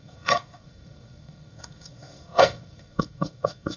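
Thin wooden boards knocking and clacking against each other as they are handled and stacked: a click about half a second in, one loud sharp knock a little past halfway, then a quick run of lighter taps, about four a second.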